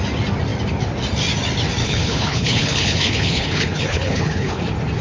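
A large flock of gulls calling, a dense chorus of shrill cries that thickens about halfway through, over a steady low rumble of engines.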